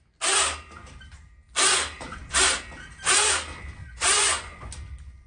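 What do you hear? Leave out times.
Electric ATV winch motor (a Harbor Freight unit) on a homemade steel wall-jack crane, run by remote in about eight short bursts with pauses between, inching a roof truss upright on its cable.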